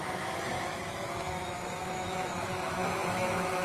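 Steady outdoor background noise: an even, hiss-like rush with faint held tones over it. No distinct event stands out.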